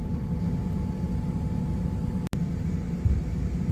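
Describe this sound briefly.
Cabin noise of an Airbus A350-900 taxiing, heard from a seat over the wing.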